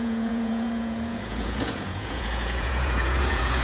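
Steady hum from the half-barrier mechanism as the booms rise, stopping about one and a half seconds in, with a single knock just after. A car engine then rumbles as it pulls up to the crossing, with tyre hiss on the wet road growing near the end.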